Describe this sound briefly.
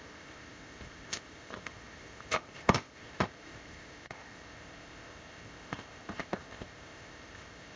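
AA batteries being pressed one by one into a Bushnell Trophy Cam HD Aggressor trail camera's battery compartment: a series of short clicks and knocks of plastic and metal.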